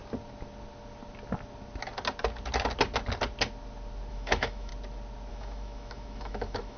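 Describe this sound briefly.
Computer keyboard typing: faint, scattered keystrokes in irregular short runs, over a steady low hum.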